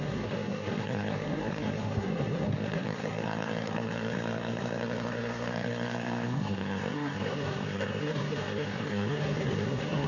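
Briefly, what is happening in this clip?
Motorcycle engine running steadily while riding.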